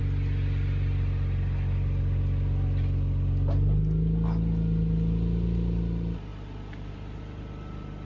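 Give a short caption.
Lexus IS straight-six engine idling steadily through its exhaust, heard in several cut-together stretches of differing loudness.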